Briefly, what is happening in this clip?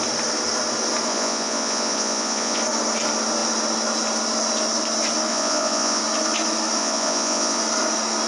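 Steady hum with a constant high-pitched whine from a powered-up CNC lathe standing idle, its chuck at rest and not cutting; a few faint ticks.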